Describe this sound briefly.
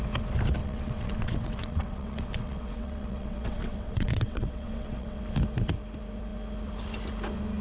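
Bucket truck engine idling steadily underneath, with frequent sharp clinks and knocks of metal tools and cable hardware being handled in the bucket.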